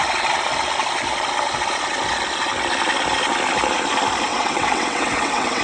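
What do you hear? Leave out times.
Café Affetto espresso machine's steam wand frothing milk in a stainless steel pitcher, running steadily.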